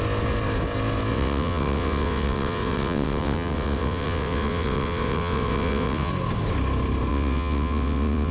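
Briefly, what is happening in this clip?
A motor running steadily with a pitched hum.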